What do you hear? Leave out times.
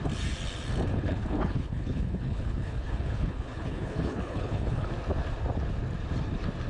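Wind buffeting the microphone of a camera on a moving bicycle: a steady, loud low rumble.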